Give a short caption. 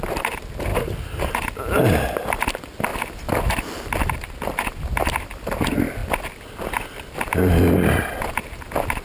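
Footsteps crunching on a gravel road at a steady walking pace.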